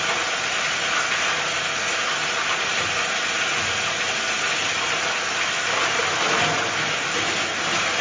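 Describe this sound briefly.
Plastic pipe granulator running while plastic pipe is fed into its hopper and chopped up by the rotor knives: a loud, steady grinding hiss.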